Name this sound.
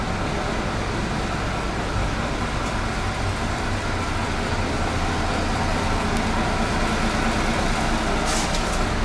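bus engine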